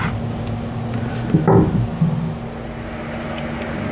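A faint last stroke of a hand file on a small plastic bushing, then a single short knock about one and a half seconds in as the file is laid down on the paper-covered table; otherwise quiet handling.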